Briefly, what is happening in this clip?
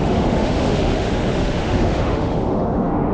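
Rushing whitewater rapids churning around a kayak, heard up close with wind buffeting the microphone and bursts of hissing spray.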